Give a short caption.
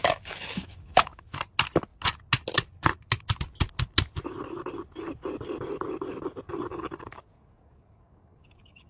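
Lindt 70% dark chocolate bar being unwrapped and snapped into pieces that drop into a stone bowl: crinkling wrapper and a quick run of sharp snaps and clicks.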